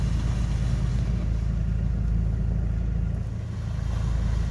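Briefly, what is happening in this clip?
Off-road 4x4 engines running steadily as the vehicles crawl through a rutted mud-and-snow track, with a few brief revs rising and falling in pitch.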